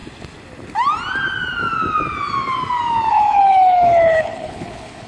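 Fire engine siren giving a single wail. It rises quickly about half a second in, falls slowly for about three seconds, then cuts off suddenly, over the hiss of passing traffic.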